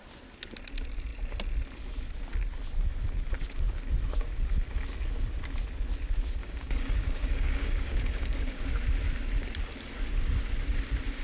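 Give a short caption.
Mountain bike rolling over a dirt trail: wind buffeting the rider's action camera microphone as a heavy rumble, over tyre noise and a few sharp knocks and rattles from the bike on bumps.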